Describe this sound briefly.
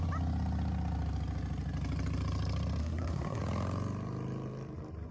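Motorcycle engine running with a deep, steady rumble.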